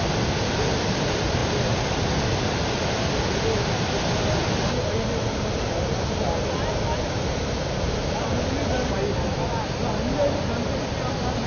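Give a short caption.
Floodwater of the swollen Melamchi River rushing in spate, a steady loud noise of churning, muddy water with no let-up.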